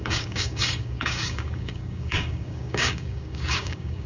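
Palette knife scraping and smearing thick paint across a hard surface: a run of short swishes, with one sharp tap a little past halfway.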